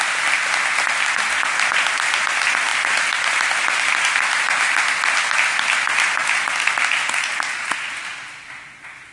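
Audience applauding, with one person's louder, evenly spaced handclaps close to the microphone, about four a second, standing out over the crowd for most of it. The applause fades out near the end.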